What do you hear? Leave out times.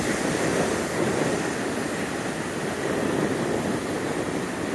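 Ocean surf breaking on a sandy beach.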